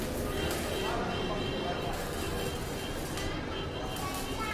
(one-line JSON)
{"title": "Stalida, main promenade - welding, soccer and scooters", "date": "2012-09-30 13:06:00", "description": "loud cicada in a tree, a man welding the the railing of his balcony, soccer game on TV in a nearby bar, tourists cursing bikes along the promenade", "latitude": "35.29", "longitude": "25.43", "altitude": "5", "timezone": "Europe/Athens"}